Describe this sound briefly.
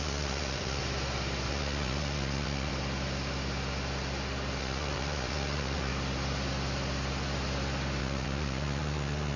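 Beechcraft 18's twin piston engines running steadily in cruise flight, heard from inside the cockpit as a loud, even, low drone.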